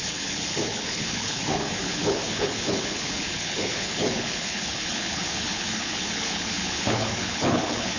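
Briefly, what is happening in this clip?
Steam escaping from a standing steam train in a steady, loud hiss.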